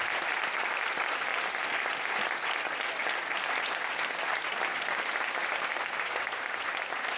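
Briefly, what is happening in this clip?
Crowd applauding.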